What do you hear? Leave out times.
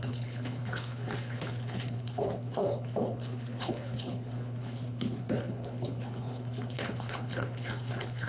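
A metal utensil clinking and scraping against a glass mixing bowl in scattered, irregular taps as a wet flour-and-salt-cod batter is stirred, over a steady low hum.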